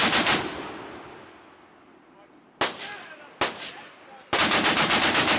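Short-barreled Browning M2HB .50-calibre machine gun firing: a burst that ends just under half a second in, its echo dying away, two single shots, then another steady burst of about nine rounds a second near the end.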